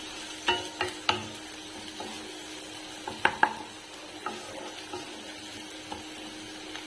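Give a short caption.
Onions, green chillies and ginger-garlic paste sizzling in oil in a nonstick kadai while a wooden spatula stirs them, scraping and knocking against the pan.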